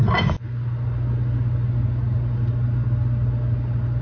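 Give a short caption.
A steady low rumble.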